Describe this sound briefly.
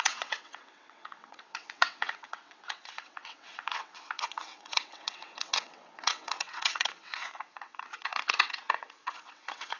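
Stiff clear plastic blister packaging being handled and pried open by fingers.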